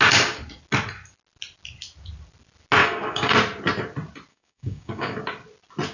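K'nex plastic rods and connectors being snapped together and handled on a wooden table: irregular sharp plastic clicks and knocks, loudest in a quick cluster about three seconds in.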